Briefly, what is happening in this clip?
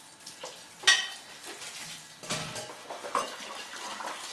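Pots, dishes and cutlery clinking and knocking in scattered, separate strikes.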